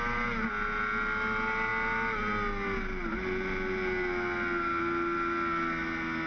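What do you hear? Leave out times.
Sport motorcycle engine heard from an onboard camera.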